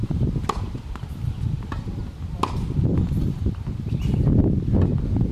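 Tennis ball struck by a racket, three sharp pocks about two seconds apart in a groundstroke rally: one about half a second in, one past the middle and one near the end. Fainter knocks fall between the hits, over a constant low rumble.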